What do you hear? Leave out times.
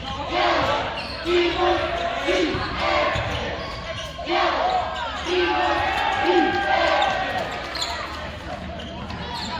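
A basketball being dribbled on a hardwood gym floor, with repeated bounces most frequent early on. Players' and spectators' voices carry over it, echoing in a large gym.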